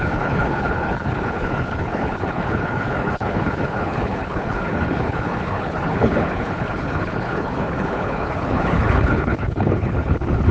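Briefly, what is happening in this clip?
Steady road and wind noise inside a moving vehicle, with a thin high whine held over the rush.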